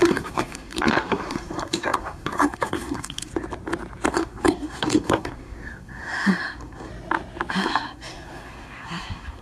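Plastic toy horse figurines being handled close to the microphone: a quick, irregular run of light clicks, taps and rubbing as fingers grip them and knock them together, with two sharper knocks early on.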